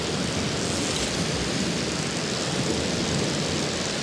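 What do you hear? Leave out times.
Ocean surf breaking on a beach, a steady rushing hiss.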